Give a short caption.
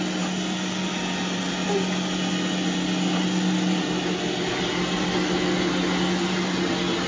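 Roomba robot vacuum running across the floor: a steady motor and brush hum.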